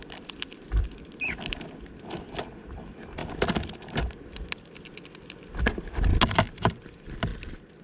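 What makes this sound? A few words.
birds feeding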